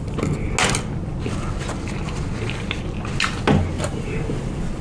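Close-miked chewing of a mouthful of macaroni and cheese, with a few sharp wet mouth smacks: one strong one about a second in and a quick cluster of three past the middle.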